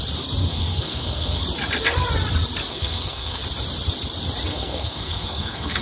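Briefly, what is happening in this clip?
A steady, high-pitched drone of insects that holds unbroken, with faint distant voices now and then.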